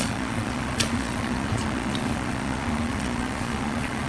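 Lips clicking softly on an unlit cigar during a dry draw: a few small, irregular clicks over a faint steady hum.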